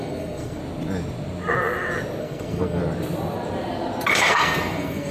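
Gym weights clanking: a loud metallic clank about four seconds in, then a low thud near the end, over background gym noise.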